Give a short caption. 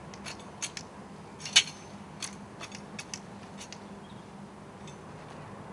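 Garden tools working stony soil.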